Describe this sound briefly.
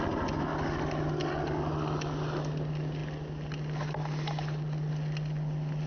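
Mountain bike rolling fast down a dirt and gravel trail: rough tyre noise and scattered rattling clicks from the bike over a steady low hum.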